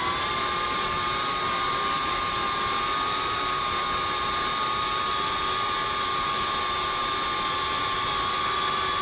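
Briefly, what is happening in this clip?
FPV quadcopter's brushless motors and propellers whining loudly and steadily in flight, picked up by the onboard camera.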